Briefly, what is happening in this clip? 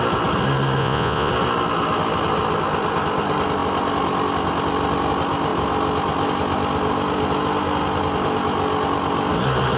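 Two-stroke KTM dirt bike engine idling, revved up in short throttle blips that rise and drop back to idle several times, in an underground parking garage.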